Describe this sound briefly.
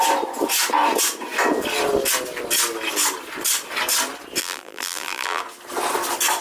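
Steel trowel scraping and tapping on wet cement mortar while a floor screed is spread and levelled, giving a steady run of irregular metallic clinks and scrapes.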